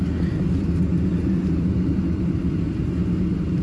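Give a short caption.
Airbus A350-900's Rolls-Royce Trent XWB engines heard from inside the cabin.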